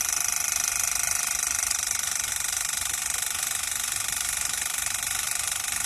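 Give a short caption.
Motor of a radio-controlled model walking tractor driving a miniature long-tail (phaya nak) water pump by belt, running at slightly reduced throttle with a steady high-pitched whine.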